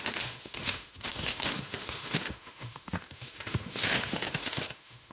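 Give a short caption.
Thin pages of a thick book being turned and flipped by hand, one after another: a fast, continuous run of paper rustles and swishes.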